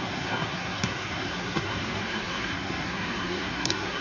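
Engine of an articulating boom lift running with a steady, even hum, while the machine is being operated to position its raised basket.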